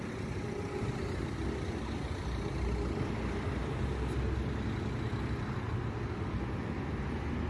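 Steady traffic noise from passing road vehicles, a continuous low rumble without distinct events.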